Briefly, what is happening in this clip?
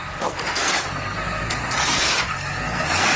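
Large truck engine revving and labouring as a Ford Excursion pushes into a parked Ford Taurus, with crunching sheet metal and several sharp bangs as the car's body panels crumple.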